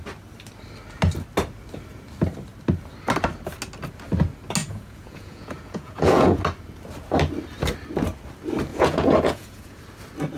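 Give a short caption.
Irregular plastic clicks, knocks and scrapes as a Hoover PurePower Enigma vacuum cleaner's hose is fitted back onto the machine by hand.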